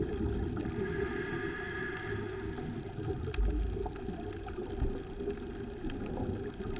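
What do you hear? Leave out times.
Muffled underwater noise heard through a GoPro housing.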